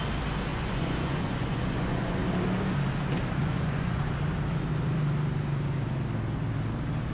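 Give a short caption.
Road traffic: cars, vans, trucks and motorcycles passing on a busy road.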